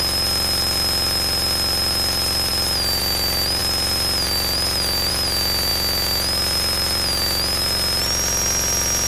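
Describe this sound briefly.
Harsh noise wall: a dense, unchanging wall of distorted noise, heaviest in the low end, with a high tone above it that slides and steps up and down in pitch.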